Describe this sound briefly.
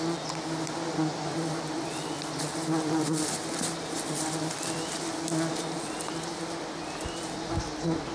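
A flying insect buzzing with a steady hum that swells and fades as it moves about, with faint short bird chirps and a few soft clicks.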